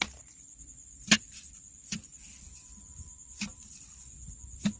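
A wooden digging stick striking into hard, dry mud as a hole is dug out: five sharp thuds about a second apart, the loudest about a second in and near the end.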